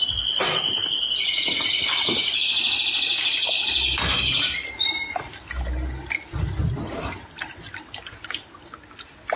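A songbird singing: a run of quick, high falling chirps, then a long warbling trill that stops about five seconds in. There is a single sharp knock just before the trill ends, then only faint clicks.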